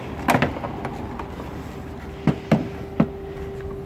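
Plastic air box parts being handled: four short sharp clicks and knocks, the loudest about half a second in, then three close together around three seconds in, over a faint steady hum.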